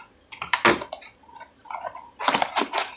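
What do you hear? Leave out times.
Cardboard packaging of a solar floodlight handled on a wooden table: scattered rustles, taps and knocks.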